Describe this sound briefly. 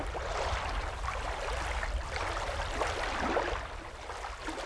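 Small waves lapping and washing onto a sandy shore, an irregular splashing wash over a low steady rumble.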